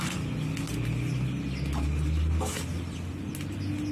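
Outdoor yard ambience: birds chirping now and then over a low steady rumble, with faint scattered crackles from the small wood fire burning under the iron flatbread griddle.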